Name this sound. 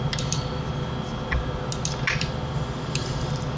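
computer keyboard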